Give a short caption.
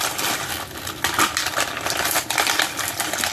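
Thin clear plastic bag crinkling and rustling as it is handled, with many small clicks and taps.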